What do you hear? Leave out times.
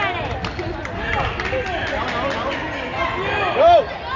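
A basketball dribbling and bouncing on a hardwood gym floor during a game, with players' and spectators' voices and shouts throughout, echoing in a large gymnasium.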